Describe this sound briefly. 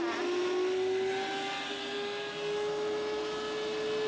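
Commercial high-speed smoothie blender running behind its closed sound-enclosure cover.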